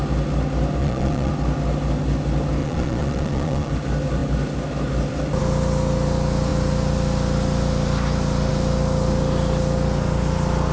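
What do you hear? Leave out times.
Several small gasoline pressure washer engines running at once under the hiss of water spray.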